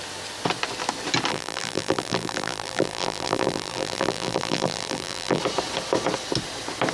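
Irregular clicks and light knocks of hard plastic parts of a Gerni pressure-washer trigger gun being handled and pushed together by hand, starting about half a second in.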